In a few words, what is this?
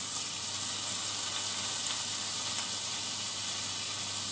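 frying meat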